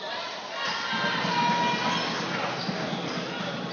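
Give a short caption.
A basketball being dribbled on the court.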